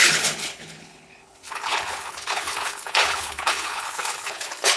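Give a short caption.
Roasted peanuts rattling and scraping on a metal tray as they are handled and rubbed by hand to strip their skins, with irregular clatters of metal against metal.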